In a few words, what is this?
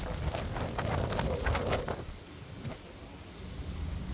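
wind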